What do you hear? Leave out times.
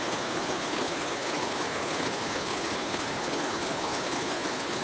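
Shallow, fast river rushing over stones in a steady, unbroken wash of water noise.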